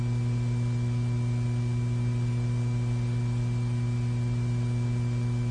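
Steady electrical hum with a few higher overtones, unchanging throughout; no shots or handling sounds are heard.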